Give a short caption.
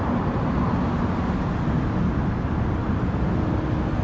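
Steady city street traffic noise, an even wash of road sound that eases slightly in level over the stretch.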